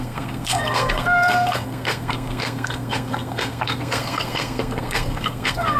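Close-miked chewing and crunching of kimchi, with many wet mouth clicks. Two short high-pitched calls sound over it, about a second in and near the end.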